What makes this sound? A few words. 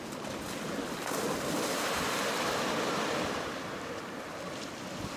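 sea waves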